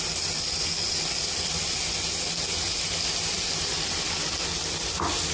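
Sendai wagyu beef sizzling on a tabletop grill, a steady hiss, with one sharp click about five seconds in.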